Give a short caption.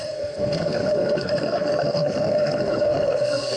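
A scuba diver's regulator breathing underwater.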